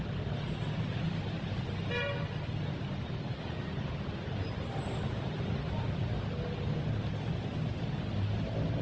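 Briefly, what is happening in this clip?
Congested traffic of cars and motorcycles idling and creeping on a rain-wet road under a flyover, a steady engine rumble with the hiss of heavy rain.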